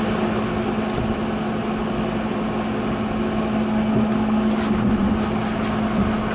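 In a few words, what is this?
welding arc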